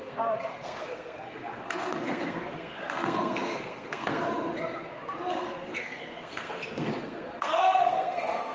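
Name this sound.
badminton racket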